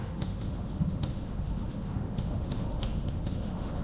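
Chalk on a blackboard while writing: a string of light, irregular taps and short scratches over a steady background hiss.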